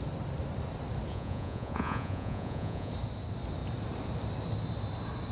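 Steady high-pitched insect trilling in the background, growing louder about three and a half seconds in.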